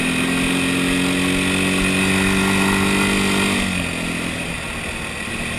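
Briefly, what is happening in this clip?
ATV (quad bike) engine running quietly at low throttle.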